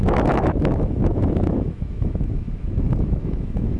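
Wind buffeting the microphone of a camera on a moving bicycle: a steady, loud low rumble, with a rougher, louder stretch in the first two seconds.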